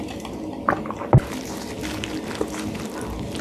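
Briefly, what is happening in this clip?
Chewing a spicy chicken wrap of flour tortilla, chicken and lettuce, with many small clicks and crackles, while gloved hands handle the tortilla.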